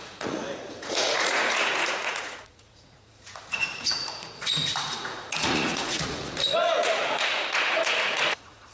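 Table tennis rallies: the ball clicking off the bats and the table in quick exchanges, with short ringing pings. Twice a rally ends and a burst of crowd noise and voices follows, the second cut off suddenly near the end.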